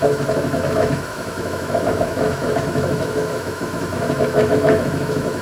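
Water boiling in pots on an electric hob: an uneven bubbling rumble with a few faint knocks.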